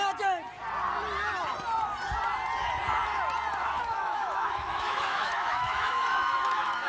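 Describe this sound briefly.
Crowd of players and onlookers shouting and cheering on a tug-of-war, many voices overlapping.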